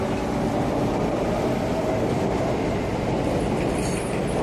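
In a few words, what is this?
engine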